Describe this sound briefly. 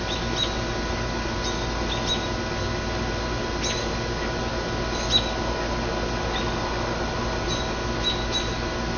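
Short, high bird chirps at irregular intervals over a steady hiss with faint hum.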